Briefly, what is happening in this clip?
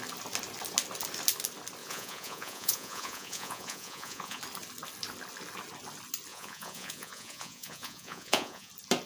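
Coconut-milk curry simmering and being stirred in a metal wok.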